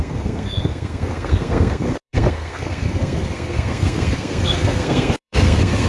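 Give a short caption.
Wind blowing over the microphone of a moving two-wheeler, mixed with its engine running and tyres on a wet road.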